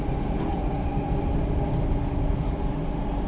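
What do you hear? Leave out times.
SMRT C151B metro train running at speed, heard from inside the carriage: a steady rumble of wheels on rail under the whine of the electric traction motors, whose tones drift slowly in pitch. A few faint clicks sound over it.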